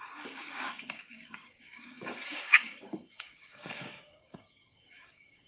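Dry bamboo sticks and leaf litter rustling and clattering as the pile is pushed and moved about, with a sharp crack about two and a half seconds in.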